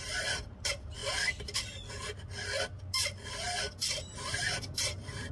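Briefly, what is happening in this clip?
Flat file being pushed by hand across the cutters of a chainsaw chain to square-file them.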